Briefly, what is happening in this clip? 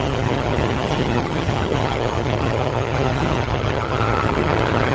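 Steady low rumble of road traffic and construction-site noise, with no single event standing out.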